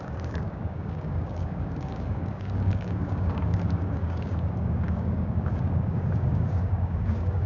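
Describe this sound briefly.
Coffee mixture splashing and sloshing in short spells as it is poured from a container onto cotton shirts, over a steady low rumble of wind on the microphone.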